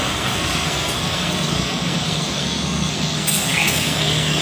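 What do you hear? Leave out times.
Arc welding on a steel window grille: a steady crackling hiss from the arc over a low hum, with a few sharp clicks.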